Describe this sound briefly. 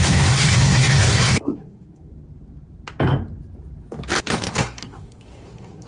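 Salmon pieces sizzling as they fry in oil in a pan.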